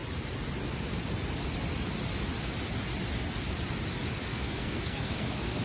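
Steady roar of muddy floodwater rushing through a collapsed road.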